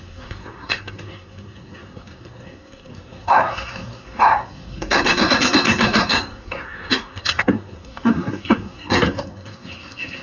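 An animal calling in short, pitched calls: two single calls, then a quick run of about a dozen in a row, then a few more spaced out.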